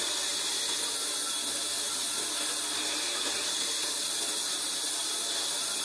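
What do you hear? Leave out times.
Large wheeled band saw running steadily while a log is fed through its blade, an unbroken high hiss of cutting.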